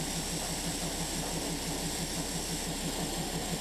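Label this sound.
steam locomotive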